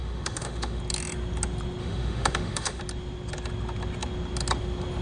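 Ratchet wrench with a 10 mm socket clicking irregularly as the nut on a car battery terminal is loosened, among small taps of metal on metal.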